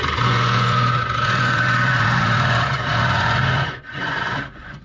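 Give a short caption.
Cordless drill with a long drill bit boring out a rusted steel hinge tube, to take a 5/16 bolt as a new hinge pin.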